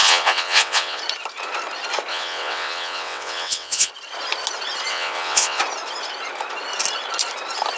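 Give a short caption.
Small hand-held electric screwdriver driving screws into the parts of a wooden CNC router carriage in a few short bursts, between sharp clicks and knocks of screws and metal parts handled on a wooden table.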